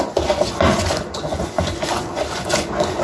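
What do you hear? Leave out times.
Scattered knocks and clinks of a bowl and utensils being handled on a kitchen counter.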